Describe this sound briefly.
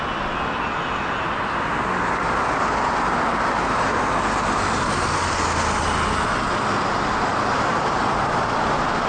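Road traffic noise: a steady wash of cars driving past, tyres and engines.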